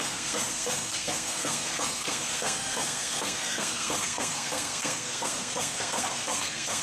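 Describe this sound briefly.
Woodworking shop noise: quick, sharp knocks like hammering over a steady machinery hiss.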